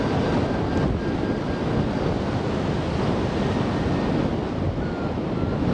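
Steady rush of airflow buffeting the microphone of a camera mounted on a hang glider in flight.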